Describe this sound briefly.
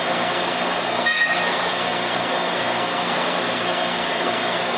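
Hydraulic power unit of a 1,018-ton up-acting press running steadily: the electric motor and pumps make a hum with several fixed tones.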